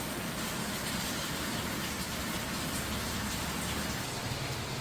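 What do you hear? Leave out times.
Steady, even hiss of rain falling.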